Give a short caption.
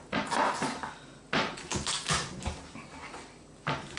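Chef's knife knocking on a plastic chopping board while garlic cloves are cut and pulled from the bulb.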